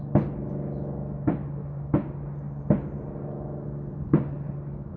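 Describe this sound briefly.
Fourth of July fireworks banging in the neighbourhood: about ten sharp, separate bangs at irregular intervals, each with a short echo, over a steady low hum. To the listener it sounds like a war going on.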